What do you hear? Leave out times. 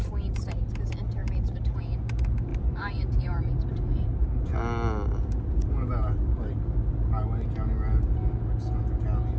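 Steady low road and engine drone inside a Chevrolet truck's cab at cruising speed.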